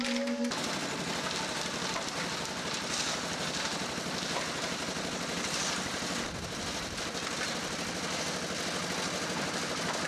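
Construction-site machinery running steadily: an engine sound with a dense rattle and hiss that starts abruptly about a second in.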